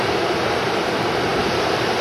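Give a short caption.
Ocean surf breaking and washing, a steady, even rushing noise.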